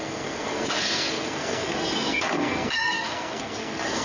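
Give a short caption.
Automatic bar unloader on a lathe running: a steady hiss that cuts off suddenly and comes back several times.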